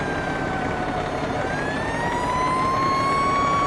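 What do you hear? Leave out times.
Fire engine siren wailing.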